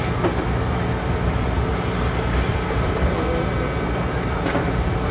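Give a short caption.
Steady low rumble of street ambience, with a few light clicks or taps.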